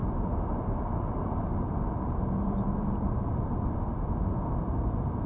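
Steady low rumbling background noise, with a faint short hum about two and a half seconds in.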